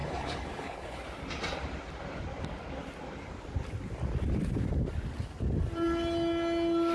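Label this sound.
subway train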